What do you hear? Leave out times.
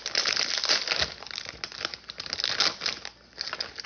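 Plastic bag of shredded mozzarella crinkling and rustling as the cheese is shaken and poured out of it, stopping and starting several times.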